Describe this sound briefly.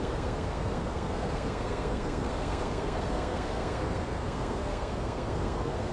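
Steady wind noise on the microphone mixed with road noise from a vehicle travelling along a paved road, an even low rush with no changes.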